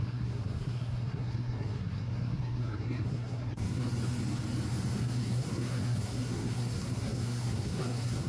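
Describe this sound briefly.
Steady low machine hum of kitchen equipment, with faint background voices and a few light clicks.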